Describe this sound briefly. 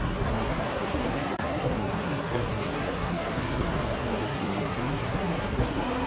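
Steady rush of a waterfall's falling water, with some wind buffeting the microphone.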